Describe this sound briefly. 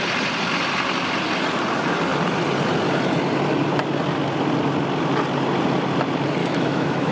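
Duramax 6.6-litre V8 turbo diesel in a 2004 Chevrolet Silverado 2500HD idling steadily.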